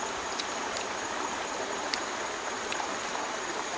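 Stream running steadily, with a few faint clicks.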